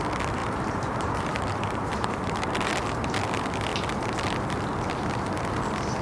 Contención Island Day 30 inner southwest - Walking to the sounds of Contención Island Day 30 Wednesday February 3rd
The Drive
The rain falls
a leaking gutter spills water
into a puddle
A wildlife haven against an old wall
bug hotels and a brush pile
at the base of the wall
A blue tit sits
at the top of a birch tree
oblivious to the rain
A blackbird alarms along the alley
passing me by inches
Car engine noise doesn’t travel
but the seethe of tyre noise does